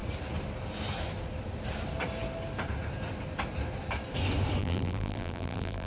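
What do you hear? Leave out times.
Freight train boxcars rolling past, wheels clicking irregularly over the rail joints over a steady rumble.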